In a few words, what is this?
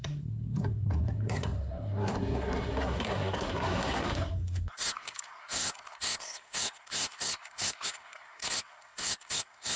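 sewing machine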